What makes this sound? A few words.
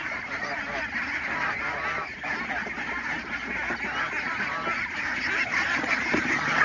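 duck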